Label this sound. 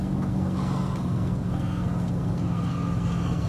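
car interior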